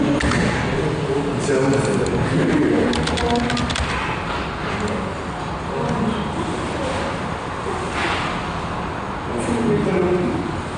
ESAD.CR, Portugal - Biblioteca ESAD - Sala de Informática
Recorded with TASCAM DR40